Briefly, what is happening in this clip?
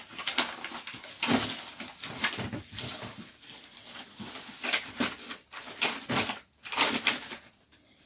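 Backing paper being peeled off a self-adhesive neoprene foam insulation sheet, the paper crackling and rustling in irregular strokes while the sheet is pressed down.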